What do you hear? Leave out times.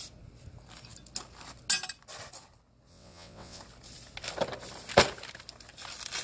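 Paper sack of Quikrete mortar mix being opened and handled, the heavy paper crinkling and tearing in irregular rustles and clicks.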